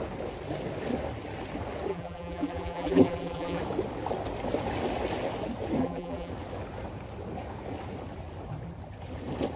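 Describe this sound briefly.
Small waves washing and lapping against breakwater rocks, a steady wash of water throughout.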